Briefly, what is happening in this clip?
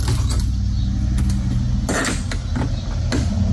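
Irregular sharp clicks and creaks of hand-worked metal hardware, the clamps of a truck-bed tonneau cover being fitted and tightened, over a steady low hum.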